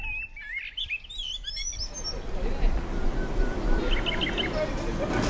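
Small birds chirping in short, quick high calls. Under them, outdoor background sound with faint voices of passers-by builds up from about two seconds in.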